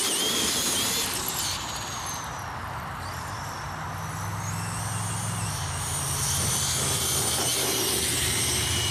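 Electric RC truck driving over grass, its motor whining in glides that rise and fall as the throttle is worked, loudest about seven and a half seconds in.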